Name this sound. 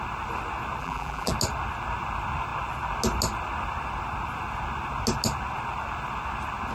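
computer mouse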